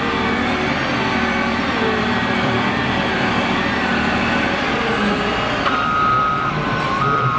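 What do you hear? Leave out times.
Cat 966M wheel loader's diesel engine working under load as the bucket is pushed into a sand pile, its pitch rising and falling.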